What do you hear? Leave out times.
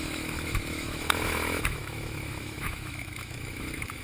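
Yamaha Raptor quad's single-cylinder four-stroke engine running under way, revving up and down as the throttle is worked, with scattered knocks and clatter from the rough track.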